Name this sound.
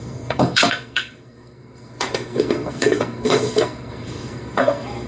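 dishes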